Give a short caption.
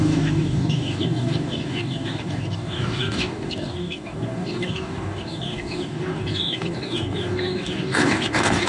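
Three-week-old chicks peeping over and over, a stream of short, high, falling chirps.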